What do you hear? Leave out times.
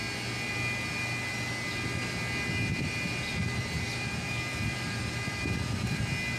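Steady mechanical drone of running machinery, with irregular low rumbles from wind buffeting the microphone.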